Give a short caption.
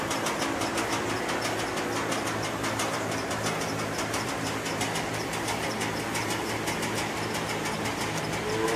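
Hanging barn mixing fans running with a steady hum and whir.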